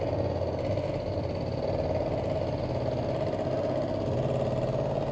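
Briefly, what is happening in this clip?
Robotic descaling arm running.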